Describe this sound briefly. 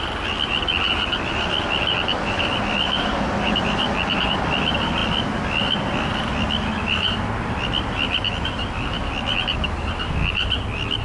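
A chorus of frogs calling in fast, steady pulsing trills over a low rumble.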